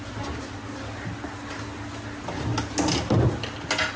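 Drawer on metal telescopic slide channels pushed shut about three seconds in: a short sliding rush, then clicks and a loud knock as it closes, with one more click just before the end.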